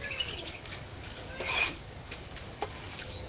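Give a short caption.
Birds calling around a rural yard: short curving chirps and clucking calls, repeated several times.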